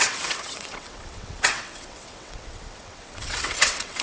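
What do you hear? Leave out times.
Rustling of a plastic bag of worm castings and crumbly soil being handled and pressed around a potted plant.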